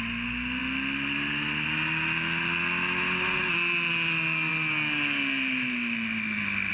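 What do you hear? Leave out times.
Single-cylinder engine of a YCF 125cc four-stroke pit bike running under way, recorded on the bike itself.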